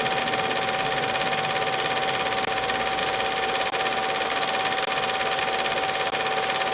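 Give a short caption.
Steady mechanical whirr with a constant hum, typical of a film projector running while a silent home movie is played back.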